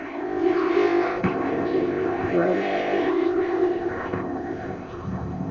Unit 3 Within Snetterton Circuit, W Harling Rd, Norwich, United Kingdom - british superbikes 2006 ... superbikes ...
british superbikes 2006 ... superbikes free practice ... one point stereo mic to minidisk ...
17 June 2006, 11:00